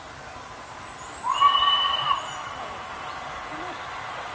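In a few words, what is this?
train whistle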